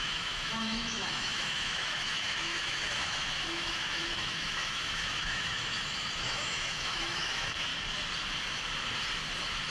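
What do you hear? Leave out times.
Electric 1/8-scale RC buggies racing on an indoor dirt track, heard as a steady, even whir of motors and tyres with no single event standing out.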